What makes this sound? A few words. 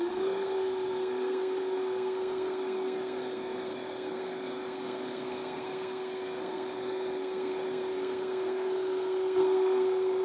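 blender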